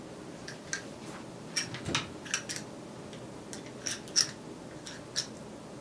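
Foley gun-movement effect: a small handheld object clicked and rattled close to a microphone, giving a string of irregular sharp clicks that imitate a gun being handled.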